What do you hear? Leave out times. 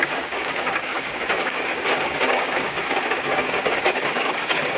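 Light rain falling, a faint, even patter.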